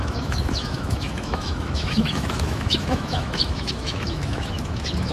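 Small birds chirping: many short, high chirps scattered irregularly, over a steady low rumble.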